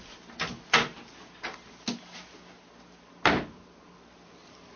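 A wooden door handled and footsteps moving through the house: about half a dozen separate knocks and thuds, the loudest a little under three and a half seconds in.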